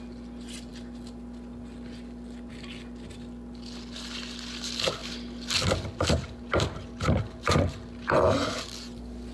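Kitchen knife chopping fresh spinach leaves on a wooden cutting board: after a quiet stretch, a soft rustle of leaves, then about eight irregular chops, each blade stroke knocking on the board. A faint steady hum runs underneath.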